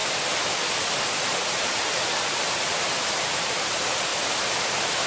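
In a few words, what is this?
stream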